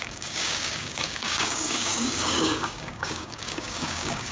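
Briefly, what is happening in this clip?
Clear disposable plastic gloves crinkling while a large chunk of braised beef is gripped and torn apart by hand.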